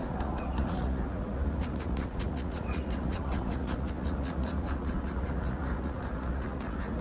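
Graphite pencil scratching faintly on drawing paper in quick, short shading strokes, about five or six a second, with a pause of about a second near the start.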